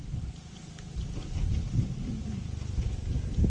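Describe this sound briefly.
Wind buffeting the microphone.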